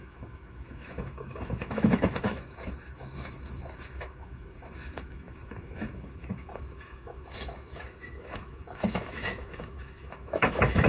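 Guinea pigs shuffling and feeding at a dish in their cage: scattered small knocks, rustles and clicks, with a louder rattling clatter about a second before the end.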